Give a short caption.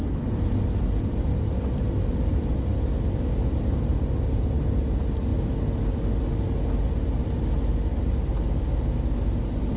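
Steady road noise inside a moving car on a wet road: a low rumble of tyres and engine, with a faint steady hum over it.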